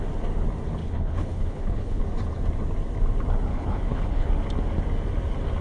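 Steady low rumble and hiss inside a car's cabin as it creeps through traffic in heavy rain: engine and wet-road noise with rain on the car, and a couple of faint ticks.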